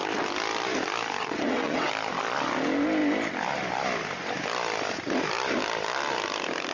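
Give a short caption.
Off-road motorcycle engine heard from on the bike, revving up and dropping back again and again as it is ridden over rough dirt.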